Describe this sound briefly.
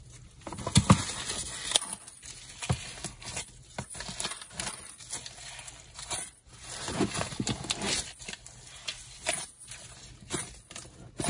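Clear microfoam slime packed with foam beads and foam balls being squeezed and kneaded by a gloved hand, giving irregular crackling and popping.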